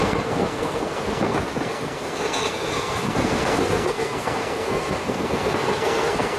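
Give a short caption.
Express train of passenger coaches hauled by a WAP-4 electric locomotive passing at speed, its wheels clattering rapidly and without let-up over the rails.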